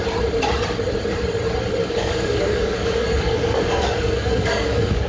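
Steady mechanical hum with a constant mid-pitched tone and low rumble, with a few light clicks of steel tableware on the table.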